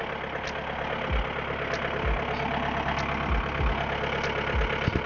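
John Deere 4720 compact tractor's diesel engine running steadily, heard from the operator's seat, with several short low thumps.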